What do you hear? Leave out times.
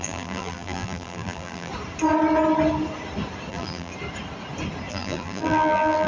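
Indian Railways passenger coaches running past on the track with a steady rumble.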